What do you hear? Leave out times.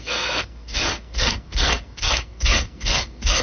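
Scouring pad scrubbed back and forth over a spray-primed paper model roof, sanding through the primer to weather it.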